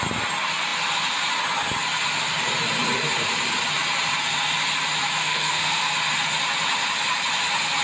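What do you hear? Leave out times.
Band sawmill running steadily, its blade sawing through bengkirai hardwood.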